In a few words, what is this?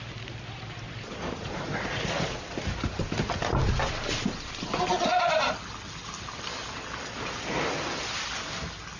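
goat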